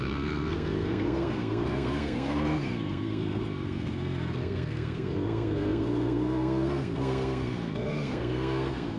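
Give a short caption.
Pit bike's single-cylinder four-stroke engine heard close up from onboard, revving hard and easing off again and again as the bike is raced around a dirt motocross track.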